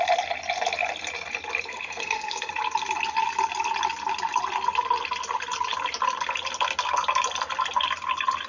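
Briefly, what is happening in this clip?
Strained litchi juice poured in a thin stream into a glass, with a ringing tone that rises in pitch as the glass fills.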